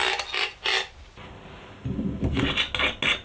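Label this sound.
whisk and bowl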